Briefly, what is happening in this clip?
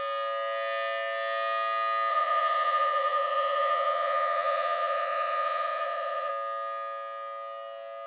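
Federal Signal Thunderbolt 1000T rotating mechanical outdoor warning siren sounding a steady tone during a test.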